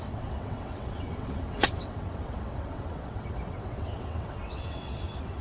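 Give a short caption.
An 8 iron striking a golf ball off fairway grass.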